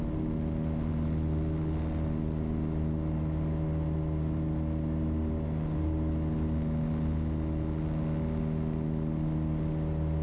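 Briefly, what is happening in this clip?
The Tecnam P2006T's twin Rotax 912 four-cylinder engines and propellers running at takeoff power through the takeoff roll, lift-off and initial climb: a steady drone with a slow waver in its pitch bands.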